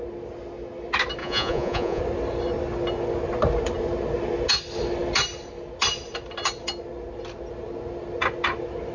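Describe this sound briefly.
Hand hammer striking the top die of a blacksmith's guillotine fullering tool.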